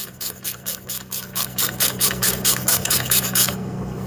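Socket ratchet clicking in an even run of about five clicks a second while a bolt is run into the front engine mount. The clicks grow louder, then stop a little before the end, over a steady low hum.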